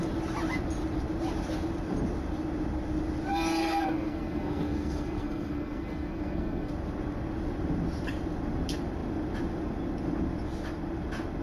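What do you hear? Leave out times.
Interior of a diesel railcar running steadily along the line: a continuous engine and wheel hum with occasional knocks over rail joints.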